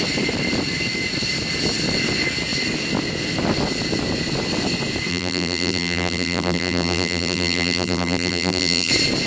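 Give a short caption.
F-4 Phantom jet fighter's twin engines running steadily on the runway: a continuous rumble with a high, even whine over it.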